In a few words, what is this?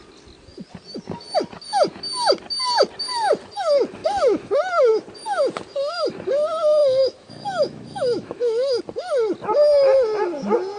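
dog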